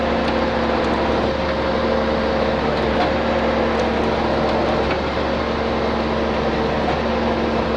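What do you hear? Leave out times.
Truck engine running steadily at an even speed, a constant hum.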